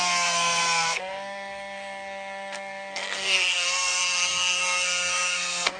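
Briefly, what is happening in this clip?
Handheld rotary tool with a chainsaw-sharpening guide, its small burr grinding the cutters of a chainsaw chain.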